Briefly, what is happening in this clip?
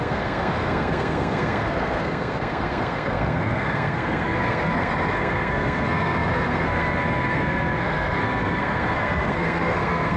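Air rushing over the onboard camera of a Phoenix 2400 RC motor glider in flight.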